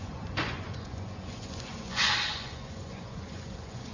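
Chicken cooking on a charcoal rotisserie grill: a steady low rumble with two short hisses, the louder one about two seconds in.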